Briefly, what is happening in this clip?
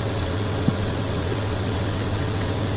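Steady low machine drone with a constant hiss of air, from the air compressor and air supply of a pneumatic rivet buster held against a rivet head. The rivet buster is not yet hammering.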